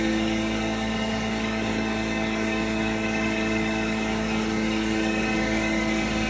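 Animal-feed pulveriser running steadily while grain is fed into it: a loud, even hum with several held tones over a constant grinding noise.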